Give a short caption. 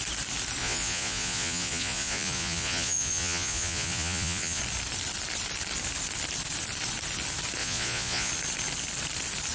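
Light rain falling: a steady hiss of rain with scattered sharp drop ticks, a few of them louder.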